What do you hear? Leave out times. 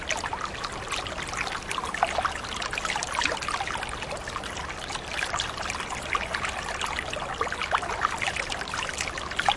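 Water of a small rocky waterfall and stream splashing and trickling over boulders in a steady, unbroken rush.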